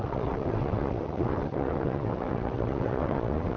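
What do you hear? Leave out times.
Steady wind buffeting the microphone over a continuous low rumble at sea.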